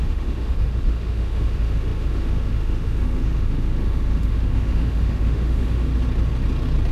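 Steady low rumble of a moving car, heard from inside its cabin.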